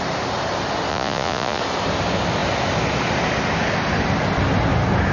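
Steady rushing of wind on the microphone over a background of traffic. A low rumble grows louder from about two seconds in.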